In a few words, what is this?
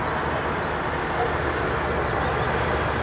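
vehicle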